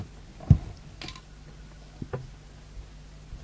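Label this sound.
cable handling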